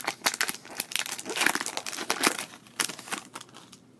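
Foil wrapper of a Pokémon card booster pack crinkling and tearing open in quick, dense crackles that die away near the end.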